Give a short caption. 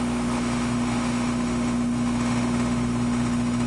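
Steady electrical mains hum with a low buzz and a layer of hiss, unchanging throughout, of the kind picked up on a surveillance camera's audio line.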